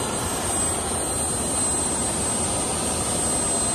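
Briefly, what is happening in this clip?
Three small turbojet engines running together at a steady setting: a constant rush of jet noise with thin, high-pitched whining tones held steady above it.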